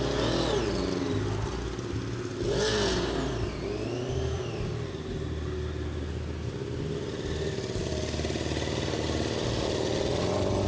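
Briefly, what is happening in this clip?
Carbureted motorcycle engine being ridden at low speed, revving up and back down again and again.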